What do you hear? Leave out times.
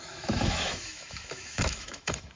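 Thuds and sharp knocks from a mountain bike being jumped and ridden on a dirt jump setup.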